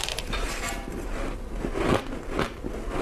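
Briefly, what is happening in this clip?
A person biting and chewing mouthfuls of crisp blender-shaved ice close to the microphones.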